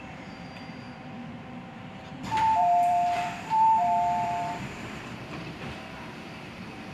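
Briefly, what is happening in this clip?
Metro train cabin rumble as the MTR M-Train comes to a stop at the platform.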